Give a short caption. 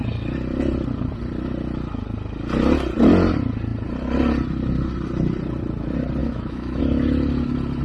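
Dirt bike engine running, its pitch rising and falling with the throttle.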